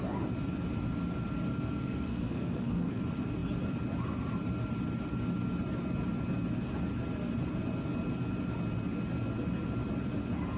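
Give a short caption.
CNC oscillating-knife cutting machine running while it cuts corrugated cardboard: a loud, steady drone with a constant high whine above it.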